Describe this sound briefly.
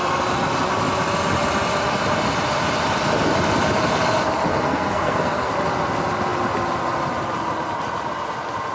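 Sur-Ron Light Bee X electric dirt bike's motor whining, its pitch falling as the bike slows and rising again as it picks up speed.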